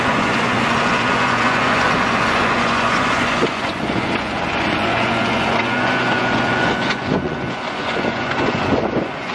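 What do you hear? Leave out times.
Snowmobile engine running under way along a snowy trail, a loud steady whine that wavers slightly in pitch.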